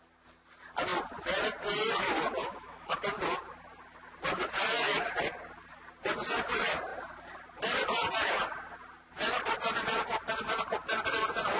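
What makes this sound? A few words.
speech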